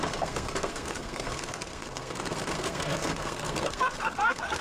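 Heavy rain hitting a car's windshield and roof, heard from inside the car as a dense steady patter of drops. About four seconds in, a brief wavering high-pitched sound rises over it.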